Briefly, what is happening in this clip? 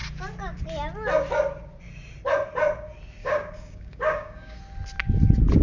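A dog giving short, repeated yips and barks, about eight in all.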